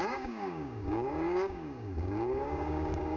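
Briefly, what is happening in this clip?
Motorcycle engine revved up and down in quick repeated blips.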